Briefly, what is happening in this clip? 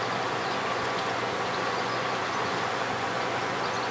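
Steady low drone of distant ship engines, from the container ship and her bow tug, over an even background hiss.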